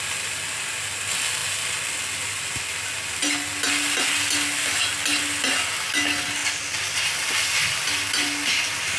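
Scrambled egg with onion and tomato frying in a black kadai: a steady sizzle throughout. From about three and a half seconds in, a steel spatula scrapes and taps against the pan roughly twice a second as the mixture is stirred.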